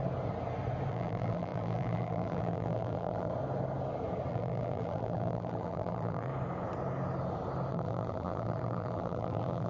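Aircraft cabin noise in flight: a loud, steady drone of engines and rushing air heard inside a small plane, with a low hum underneath.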